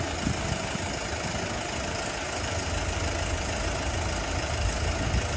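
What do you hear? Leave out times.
Diesel engine of a four-wheel-drive forklift idling.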